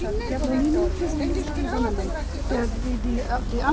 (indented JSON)
{
  "title": "Füsseldorf, fair, parking area, flee market - düsseldorf, fair, parking area, flee market",
  "date": "2009-07-05 11:59:00",
  "description": "sunday flee market atmo plus aeroplane landing approach\nsoundmap nrw: social ambiences/ listen to the people in & outdoor topographic field recordings",
  "latitude": "51.27",
  "longitude": "6.72",
  "altitude": "34",
  "timezone": "Europe/Berlin"
}